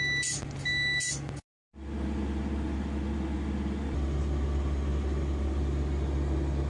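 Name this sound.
hazard flasher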